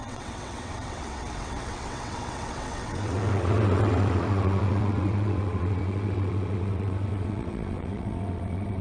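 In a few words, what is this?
diesel train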